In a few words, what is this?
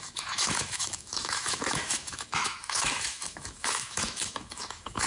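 clay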